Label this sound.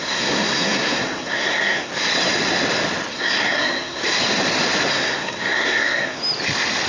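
blowing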